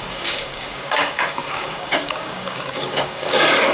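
Light clicks and taps of small parts and tools being picked up and set down on a workbench, a few scattered ticks, then a short scrape or rustle near the end.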